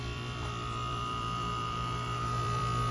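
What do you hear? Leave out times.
Goodman GSZ14 heat pump outdoor unit running: a steady low hum with a fainter, steady high tone above it.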